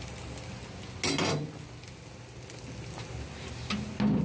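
Sausages sizzling on a gas grill, with a metal clatter about a second in and a louder metal clank near the end as the grill lid is shut.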